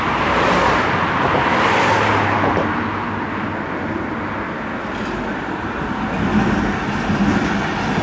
cars(each crossing a metal cover on the way) and a tram passing by in opposite direction; micro held low, at ground level